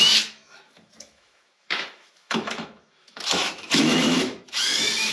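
Several short bursts of scraping with squeaky rising tones in them. The loudest are at the very start and about three and a half seconds in.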